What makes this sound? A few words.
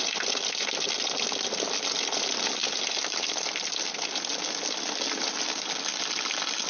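dripping water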